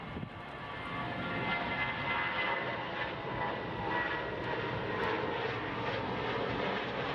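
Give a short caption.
Boeing 737-700's CFM56-7B turbofans at takeoff power as the jet climbs out and passes overhead.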